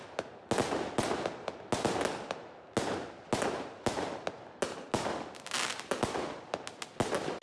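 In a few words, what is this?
fireworks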